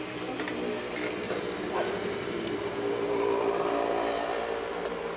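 Engine hum of a passing motor vehicle, growing louder to a peak about three and a half seconds in and then fading.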